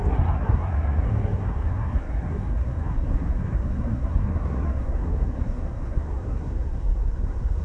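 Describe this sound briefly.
Jet engine noise of a twin-engine Airbus A330 airliner climbing out after takeoff: a steady, deep rumble whose brighter upper part fades as the aircraft draws away.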